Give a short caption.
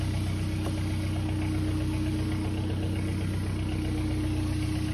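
A boat's engine running steadily at constant speed.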